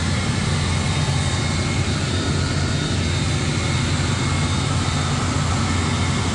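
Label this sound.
machinery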